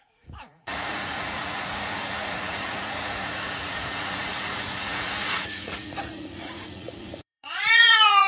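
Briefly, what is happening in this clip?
Pomeranians barking and yipping in quick runs.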